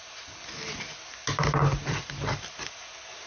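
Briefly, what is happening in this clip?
Wet, squelching handling of raw chicken breast on a plastic cutting board as the meat is pulled apart by hand and lifted away.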